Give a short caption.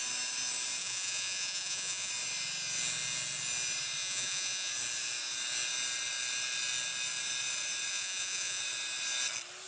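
Metal clinks and knocks as a cutting disc is fitted to an angle grinder.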